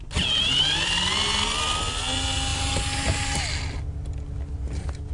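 Cordless electric screwdriver running as it backs out a screw from the center console's rear bracket: a motor whine that rises in pitch as it spins up, holds steady, and stops about four seconds in.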